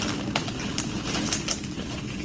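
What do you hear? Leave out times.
A plastic zip-top bag crinkling and rustling as crushed Oreo cookie crumbs are shaken out of it into a cup.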